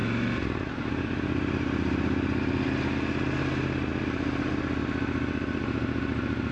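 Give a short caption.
Triumph Scrambler 1200 XC's 1200 cc parallel-twin engine running while the bike is ridden at city speed. The revs rise and fall several times as the throttle opens and closes and the gears change.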